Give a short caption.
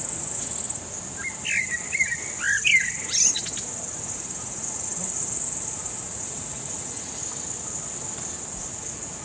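Male Eurasian blackbird singing.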